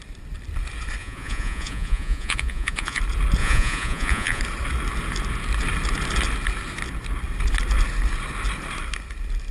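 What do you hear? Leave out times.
Wind buffeting the microphone of a skier-worn camera during a downhill run.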